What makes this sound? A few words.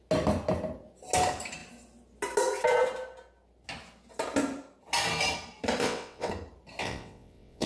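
dishes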